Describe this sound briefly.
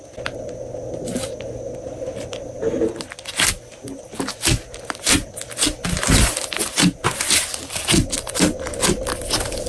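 Hands squeezing and kneading a large mass of glossy slime, giving rapid runs of sticky clicks and pops, with short quieter pauses between handfuls.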